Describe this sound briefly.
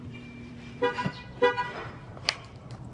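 Two short horn chirps from a Ford F-150 Raptor pickup.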